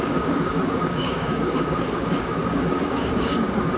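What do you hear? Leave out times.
Pencil lead scratching on paper in runs of short sketching strokes, with pauses between them, over a faint steady hum.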